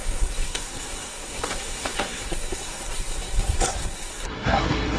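Refuelling at a gas-station pump: a low, uneven rumble with four sharp clicks spread over the first four seconds. About four and a half seconds in it cuts to a steadier, quieter store hum.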